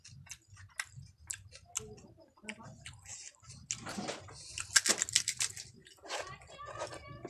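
Close-miked chewing of pani puri: crisp puri shell and filling crunching between the teeth amid wet mouth clicks, with a louder burst of crackling a little past the middle.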